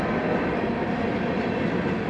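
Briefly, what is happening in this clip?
Union Pacific freight train rolling past, a steady loud rumble of railcar wheels on the rails.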